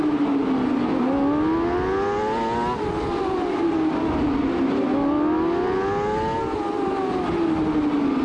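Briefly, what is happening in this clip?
TQ midget race car's engine heard from the cockpit.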